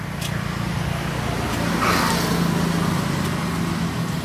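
Engine hum of a passing motor vehicle, swelling to its loudest a little past halfway and then easing off, over a steady low drone.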